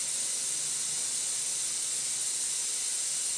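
Airbrush spraying cleaner through with a steady hiss of compressed air, flushing the last of the metallic paint out of it.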